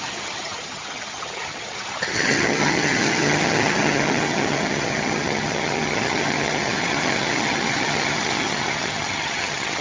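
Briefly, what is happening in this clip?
Ocean surf breaking and washing up over sand and lava rocks: a steady rush of water.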